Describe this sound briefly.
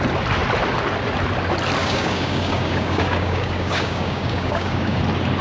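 Wind rushing on the microphone over a steady low engine drone, with a few light clicks.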